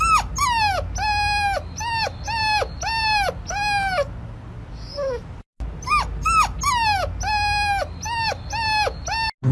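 A brown puppy whining in a series of short, high-pitched calls that each fall in pitch, about two a second, with a brief break about five and a half seconds in.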